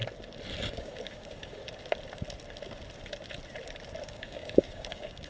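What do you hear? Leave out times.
Underwater ambience recorded beneath the surface over a reef.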